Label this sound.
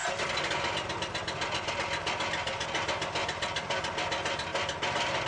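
sawmill engine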